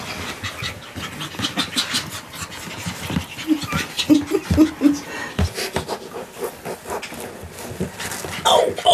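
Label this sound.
puppy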